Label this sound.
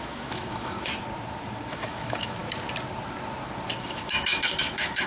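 grinding stone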